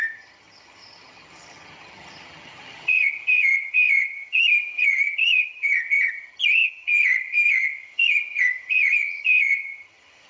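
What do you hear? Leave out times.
Rufous-bellied thrush singing.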